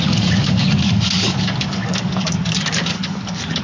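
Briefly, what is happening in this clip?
Feed being handled at a galvanized feed can: a low rustling noise that fades away.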